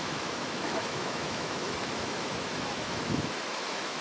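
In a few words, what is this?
stream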